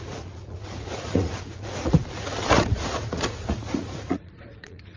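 Rustling and short knocks as a sneaker and its cardboard shoe box are handled, with a louder crinkly rustle near the middle. The sound drops abruptly to a faint, quieter background about four seconds in.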